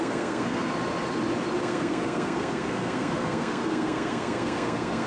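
N700-series Shinkansen standing at the platform, its onboard equipment running in a steady, even hum with a faint high tone above it.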